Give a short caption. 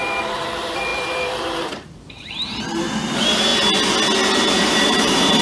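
Roomba robot vacuum starting up.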